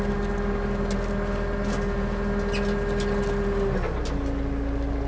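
An engine running steadily, its pitch dropping a step about four seconds in as it slows.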